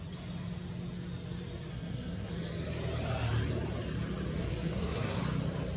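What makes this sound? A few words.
engine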